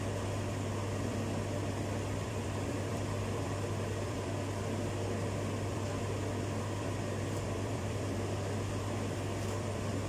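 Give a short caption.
A steady low hum with an even background hiss, unchanging throughout.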